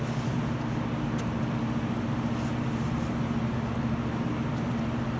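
Steady low mechanical hum, an unchanging drone, with a few faint light clicks.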